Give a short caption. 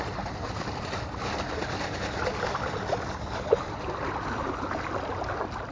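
Outdoor waterside background: indistinct voices over a steady wash of water and wind noise.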